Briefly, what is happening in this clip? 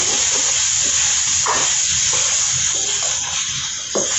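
A plastic rice paddle scraping and knocking in an aluminium rice-cooker pot a few times, over a steady hiss.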